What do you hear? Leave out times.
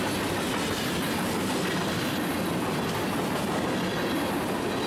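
A freight train's cars (covered hoppers, tank car, boxcars) rolling past at close range: a steady, loud rolling noise of steel wheels on the rails, with clickety-clack over the rail joints.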